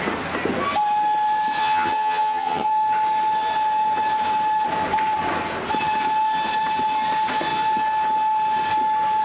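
Steam locomotive whistle blowing one long single-note blast that starts about a second in and holds on, wavering briefly twice, over the rumble of passenger coaches rolling past.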